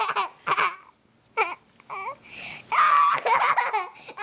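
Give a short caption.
A toddler laughing in short bursts of giggles while being tickled.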